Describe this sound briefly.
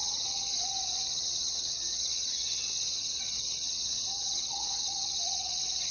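Nature soundscape: a steady high-pitched chorus throughout.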